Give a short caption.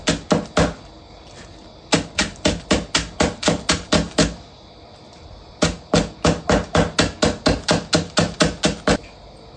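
Kitchen knife finely chopping chives on a wooden cutting board.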